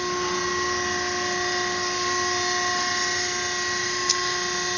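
Strippit Super 750 SG 44-ton hydraulic fabricator running: a steady hum of several held tones over a low rumble, with one faint click about four seconds in.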